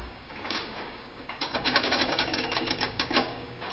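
Paper crackling and rustling as a manila envelope is handled and a sheet of paper is drawn out: a dense run of quick, crisp crackles for about two seconds in the middle.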